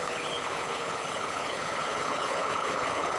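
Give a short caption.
Steady chorus of crickets or similar insects from roadside scrub.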